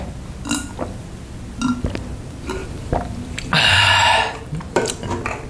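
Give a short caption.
A person gulping a bottled milk drink.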